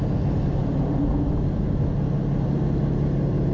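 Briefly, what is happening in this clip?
Motorcycle engine idling steadily at a standstill.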